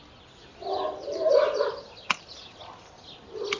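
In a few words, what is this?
dog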